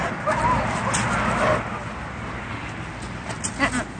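White German Shepherd whining, a few short wavering high whines in the first two seconds, with a few sharp clicks later on.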